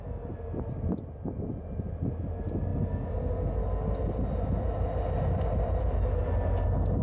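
Diesel-electric locomotive pulling boxcars, its engine drone growing steadily louder as it approaches, with scattered sharp clicks.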